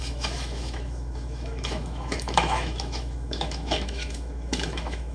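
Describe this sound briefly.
Scattered light clicks and knocks of kitchen utensils and cookware being handled.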